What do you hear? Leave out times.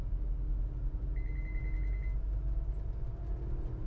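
London bus heard from the driver's cab as it pulls away and drives on, with a low engine rumble and a drivetrain whine that rises and falls with speed.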